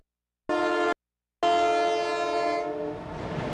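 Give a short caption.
Canadian Pacific Holiday Train passing at speed: a constant rumble and rattle of the cars on the rails, with three long blasts of the locomotive's air horn, the last one the longest.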